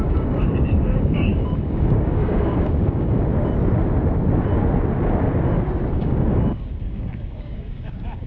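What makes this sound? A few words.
wind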